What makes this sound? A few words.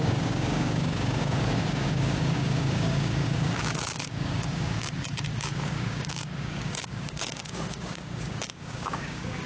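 crackling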